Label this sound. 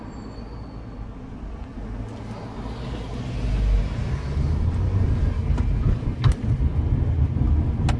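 car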